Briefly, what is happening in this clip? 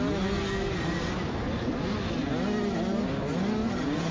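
Motocross dirt bike engines being ridden hard.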